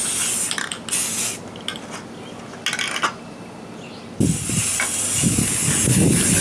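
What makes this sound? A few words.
spray can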